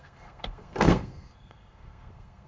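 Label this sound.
car door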